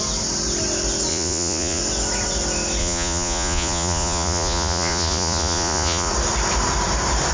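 Insects chirring in a steady high-pitched drone, with low thumps underneath that come more often in the second half.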